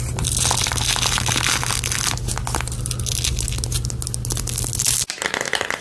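Sticky, crackling tearing sounds from a black glitter peel-off face mask on skin, over a steady low hum. Just before the end the sound cuts off and gives way to the crinkling of plastic sheet-mask packets.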